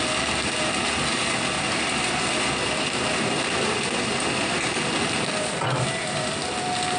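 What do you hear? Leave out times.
Chicken sizzling as it roasts on a wire rack directly over the open flame of a gas stove burner: a steady sizzle and hiss, with a few short sharp knocks or clinks scattered through.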